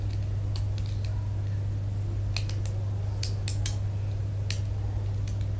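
Small, sharp, irregular clicks from the parts of a tape measure being handled and worked on by hand, with a quick cluster of them near the middle. A steady low hum runs underneath.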